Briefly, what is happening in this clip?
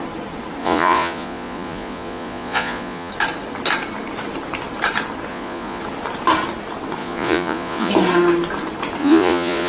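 Steel spoon stirring a thick milky mixture in a metal pan, clinking and knocking against the pan at irregular intervals.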